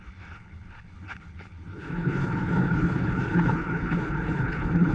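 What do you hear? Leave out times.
A blokart land yacht running at speed on hard sand: a steady rush of wind over the microphone and tyre rumble, with frequent sharp ticks.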